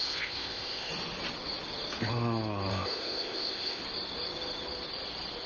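Insects chirring in a steady, high, even drone. A man's voice makes one short falling sound about two seconds in.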